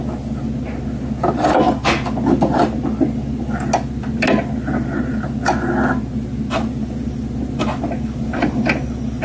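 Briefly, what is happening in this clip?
Scattered light clicks and ticks of hands rethreading a Brother XM2701 sewing machine: thread drawn through the needle area and the presser foot and plastic parts touched, over a faint steady low hum.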